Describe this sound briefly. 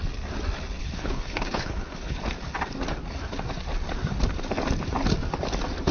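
Downhill mountain bike rattling and clattering at speed over roots and rocks, with tyres on loose dirt. There is a dense, continuous run of knocks and frame and drivetrain rattle.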